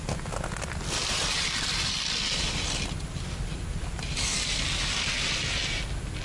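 Two long stretches of rustling and scraping as a long wooden pole is handled and raised among bare brush and crusted snow, with a few light clicks before them.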